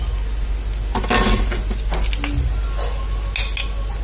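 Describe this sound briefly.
A serving utensil clinking and scraping against a ceramic plate and roasting pan while soft potatoes and sauce are spooned onto the plate: a few light clicks with a soft wet squish.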